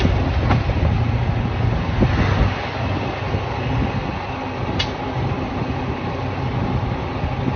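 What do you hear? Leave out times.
Golf cart driving over a bumpy road: a low rumble that swells and eases, with wind buffeting the microphone and a couple of sharp knocks as it jolts.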